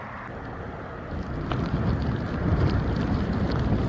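Wind blowing across the microphone, a gust building about a second in to a heavy, low rumble.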